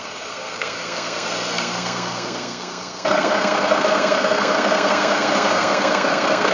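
A car drives past, its engine and tyre noise swelling and fading, then a louder engine runs steadily with a constant drone.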